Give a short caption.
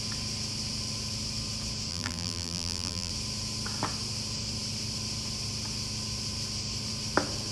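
Cicadas droning steadily in high summer, with a steady low hum underneath and a few sharp snaps.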